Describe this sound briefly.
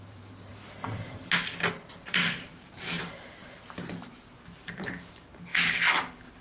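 Kitchen knife chopping flat green beans on a wooden cutting board.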